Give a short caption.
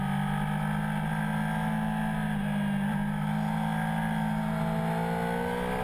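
Honda CBR1000RR Fireblade's inline-four engine at speed on track, heard from the bike.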